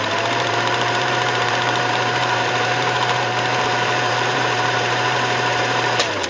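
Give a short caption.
A small motorised machine starts with a click and whirs up to speed.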